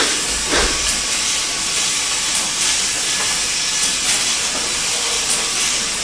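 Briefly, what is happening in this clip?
Syrup bottle filling and capping machine running.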